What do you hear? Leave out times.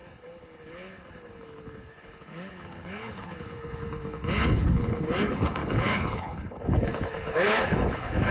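Race snowmobile's two-stroke engine revving under hard throttle.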